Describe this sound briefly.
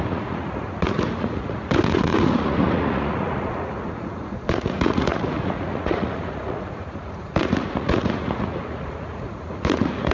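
Aerial firework shells bursting overhead.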